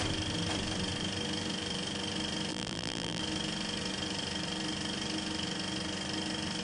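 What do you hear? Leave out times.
Old film projector running: a steady mechanical whirring with a few sharp clicks.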